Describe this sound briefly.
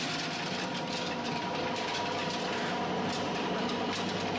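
Animal feed pellet mill with a 22 kW electric motor running while it presses out 8 mm feed pellets: a steady motor hum under a dense hiss.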